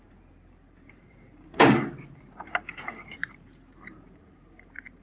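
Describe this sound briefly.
Scattered plastic clicks and rattles as wire connectors are pried loose and unplugged from a washing machine's line filter board.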